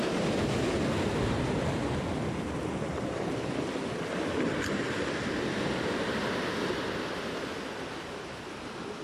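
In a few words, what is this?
waves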